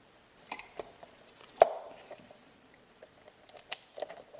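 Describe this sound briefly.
Small metal parts of a damper and stepper-motor assembly clicking and clinking as they are fitted back together by hand: a few sharp clicks.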